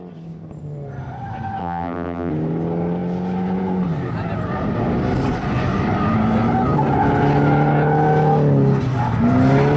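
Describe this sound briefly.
Drift car engine revving hard, its pitch climbing and falling back several times as the throttle is worked, over continuous tyre screech from the sliding rear wheels. It starts after a brief gap and grows louder as the car comes closer.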